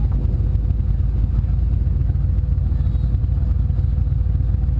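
Performance powerboat engines idling at low speed through the channel, a steady loud low rumble with a fast flutter.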